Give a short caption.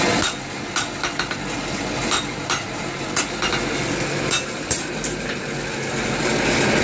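Blacksmiths' hammers striking a red-hot blade on an anvil.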